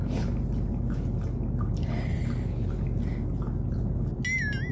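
Maltese dog eating from a bowl: soft chewing with many small clicks. About four seconds in, a loud, high wavering tone starts.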